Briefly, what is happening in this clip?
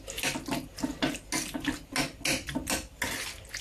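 Smoked pork lardons being stirred into a wet marinade of soy sauce, honey and ketchup.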